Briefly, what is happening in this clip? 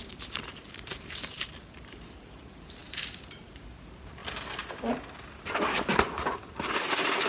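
Hands handling and cutting rubber balloons over a bowl of beaded slime: irregular rubbery rubbing and crinkling.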